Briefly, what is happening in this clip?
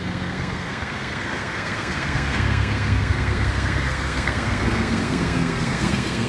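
A motor vehicle passing on the street.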